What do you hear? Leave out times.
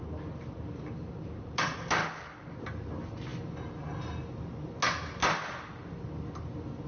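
A hammer striking a steel punch held against a rusty steel parking-brake lever assembly: about eighteen sharp metallic blows, irregularly spaced and often in pairs.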